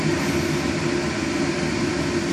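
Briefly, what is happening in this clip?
Steady mechanical hum with an even hiss, a running appliance or fan droning with a low held tone.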